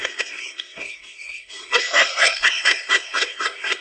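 High-pitched snickering laughter in quick repeated bursts, fainter at first and louder from about halfway through.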